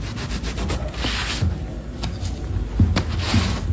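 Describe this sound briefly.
Rubbing and scraping strokes over a veneered wooden tabletop, coming in uneven strokes.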